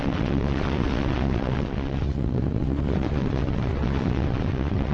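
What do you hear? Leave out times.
Sport motorcycle at highway speed under heavy wind noise on the microphone.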